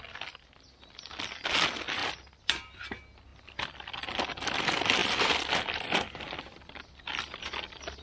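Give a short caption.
Plastic food packaging crinkling and rustling as it is handled, in irregular spells with short pauses.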